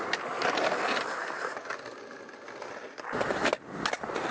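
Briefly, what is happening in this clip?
Skateboard wheels rolling over concrete, with the sharp pops and clacking landings of the board at intervals.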